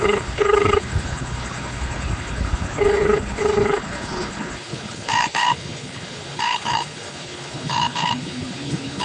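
Telephone ringback tone playing through a Samsung smartphone's speaker while a call rings out unanswered. First comes a low double ring about every three seconds; about four and a half seconds in it switches abruptly to a higher, shorter double beep repeating about every second and a quarter.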